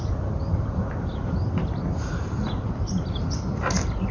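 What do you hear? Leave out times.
Wild birds chirping in the trees: many short, scattered calls over a faint, steady low background noise.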